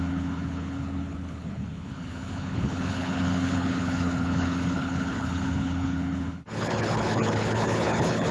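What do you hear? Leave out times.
Radio-controlled 1:10 scale model Claas Xerion tractor driving while pulling a trailer, giving a steady engine-like hum.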